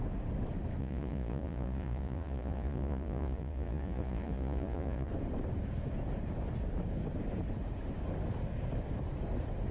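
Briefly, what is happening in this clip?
Passenger train running along the line behind a diesel locomotive, heard from an open coach window: a steady rumble of wheels on rails with wind buffeting the microphone.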